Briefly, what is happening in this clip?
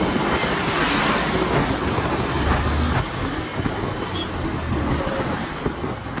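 Wind rushing over the microphone on a moving Bajaj Pulsar N250 motorcycle, with the bike's engine and road traffic rumbling underneath.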